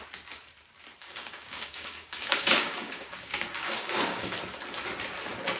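Plastic courier mailer bag crinkling and rustling as it is pulled and torn open by hand, with a sharp, loud rip about two and a half seconds in.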